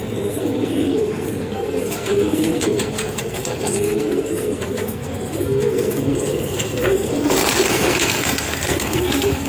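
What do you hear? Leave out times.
Domestic pigeons cooing in a continuous overlapping murmur, with a few short higher chirps.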